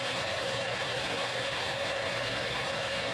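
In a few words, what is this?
mechanical hum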